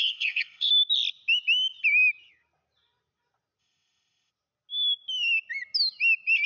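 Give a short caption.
Oriental magpie-robin singing.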